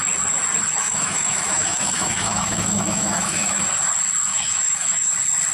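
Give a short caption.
Insects droning in one steady, unbroken high-pitched tone.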